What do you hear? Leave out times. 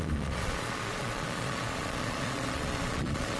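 Diesel engine of a mobile crane running steadily while it lifts a container, a hum with several held tones.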